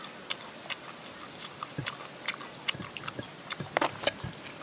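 Eating sounds: irregular sharp clicks and smacks from chewing cooked softshell turtle and pulling the meat apart by hand, with a few dull thumps.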